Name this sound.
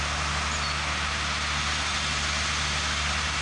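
tractor engine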